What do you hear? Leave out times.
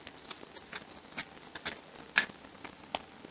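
A cat chewing and crunching a raw Cornish hen leg.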